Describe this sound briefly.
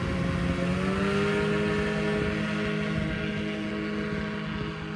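Powered paraglider trike's engine and propeller running at takeoff power, a steady drone.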